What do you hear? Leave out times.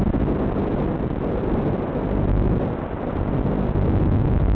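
FPV racing quadcopter's motors and propellers, picked up over the analog video link's audio.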